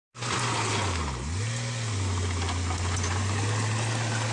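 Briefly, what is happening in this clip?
Heavy diesel engine of an earth-moving machine working, its pitch rising and falling as it revs up and eases off under load.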